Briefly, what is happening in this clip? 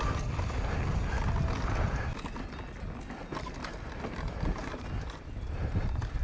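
Mountain bike ridden fast down a rough, rooty dirt trail, heard from the rider's own camera: a low rumble of wind buffeting the microphone, tyre noise on loose dirt, and a constant clatter of chain and frame over the bumps.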